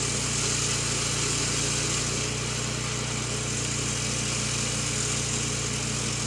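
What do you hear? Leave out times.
Norton Clipper CS451 floor saw cutting asphalt with an Extreme Asphalt diamond blade. Its Honda GX390 single-cylinder petrol engine runs at a steady pitch under the blade's steady grinding hiss.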